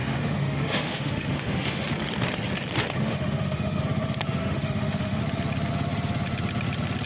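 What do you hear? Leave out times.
Engine and road noise heard from inside a moving vehicle's cabin: a loud, steady drone.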